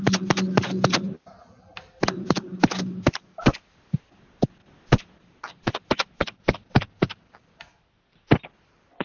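Computer keyboard and mouse clicking: a quick run of key clicks for about two seconds, then slower, scattered single clicks.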